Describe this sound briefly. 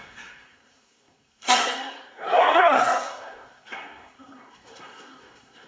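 Strongman lifting and carrying a 365 kg yoke.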